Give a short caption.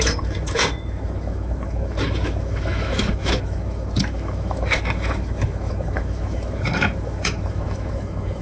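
Thick, creamy soup being stirred in an enamelled Dutch oven, first with a whisk and later with a wooden spoon: a soft sloshing of liquid, broken by scattered clinks and taps of the utensil against the pot.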